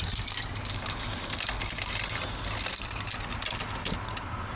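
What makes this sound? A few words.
keys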